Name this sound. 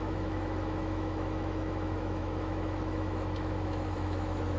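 track loader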